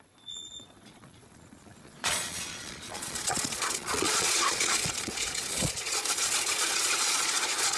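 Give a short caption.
Zwartbles sheep eating feed pellets from a metal trough right at the microphone.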